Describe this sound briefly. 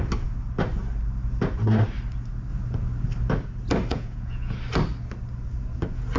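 Irregular light clicks and knocks, about a dozen, from squeegee and hand work on paint protection film on a car fender, over a steady low hum.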